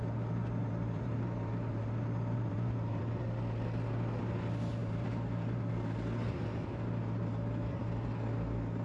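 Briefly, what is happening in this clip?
Steady drone of farm machinery engines, the tractor at the feed mixer and the loader, running while chopped corn silage is loaded into the mixer tub.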